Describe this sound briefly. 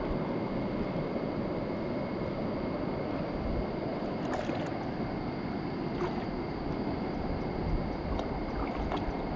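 River water flowing over rocks, a steady rush.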